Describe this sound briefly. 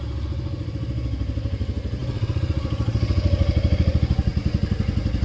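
Royal Enfield single-cylinder motorcycle engine running with a steady low beat as the bike rides up, growing louder as it approaches.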